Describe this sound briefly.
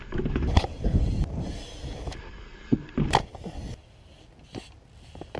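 BMX bike riding on a concrete skatepark: tyres rolling.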